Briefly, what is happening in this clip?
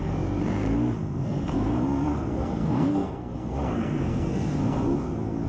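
Honda CRF450R's single-cylinder four-stroke engine being ridden hard, close to a bike-mounted camera.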